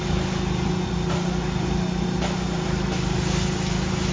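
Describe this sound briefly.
Small gasoline engine of a trailer-mounted pressure washer running at a steady speed.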